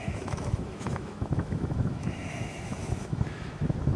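Wind buffeting the camera's microphone, an uneven low rumble, with a few light knocks from handling and two short soft hisses.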